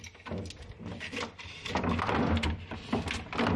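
A freezer drawer being tugged and rattled as it sticks. From about halfway through comes a quick run of knocks and clatter.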